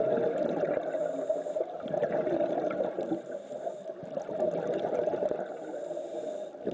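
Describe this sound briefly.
Scuba diver breathing through a regulator underwater.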